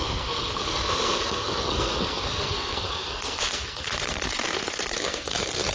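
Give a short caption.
Ground fountain firework going off.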